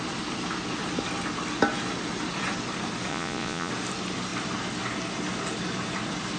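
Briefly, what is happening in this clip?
Soft, wet scraping of thick macaroni and cheese being spooned and scraped out of a bowl into a metal baking pan.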